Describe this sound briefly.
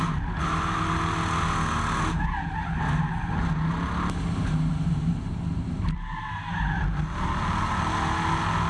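Rally car's engine running hard up a mountain road, heard through an outside-mounted camera with wind rush.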